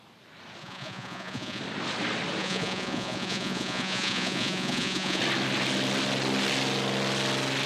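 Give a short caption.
A de Havilland Canada DHC-4 Caribou's two Pratt & Whitney R-2000 radial piston engines and propellers during touchdown and landing roll.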